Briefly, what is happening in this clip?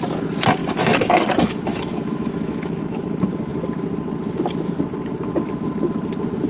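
Steady engine hum of a motor running at a constant pitch.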